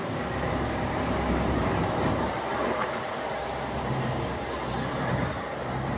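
A passenger ferry's engines droning steadily under a broad rushing noise of water and air, with a low hum that grows stronger in the second half.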